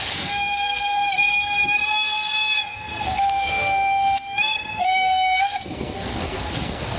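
Steam locomotive whistle blowing a run of long blasts with short breaks between them: one steady high tone that dips slightly in pitch at each break, cutting off suddenly about five and a half seconds in. A low rumble of the train carries on underneath.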